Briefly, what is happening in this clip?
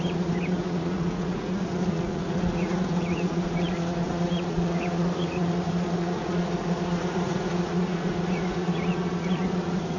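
Honey bees of a colony that has been queenless for two days buzzing in a steady hum as they crowd around a newly introduced queen in her cage, fanning their wings.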